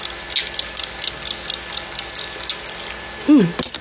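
Fine-mist setting spray pump bottle spritzed onto the face: a few short, soft hisses, the clearest about half a second in.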